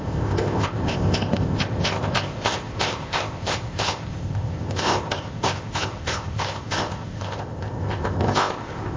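Cordless impact driver driving a screw through overlapping diamond-plate aluminium trim, its hammer mechanism rattling in fast irregular clicks over a steady motor hum.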